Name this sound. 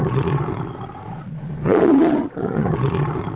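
tiger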